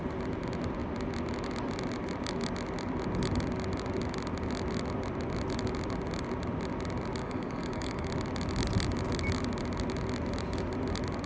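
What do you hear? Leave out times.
Steady engine and tyre noise of a car cruising at an even speed, heard from inside the cabin.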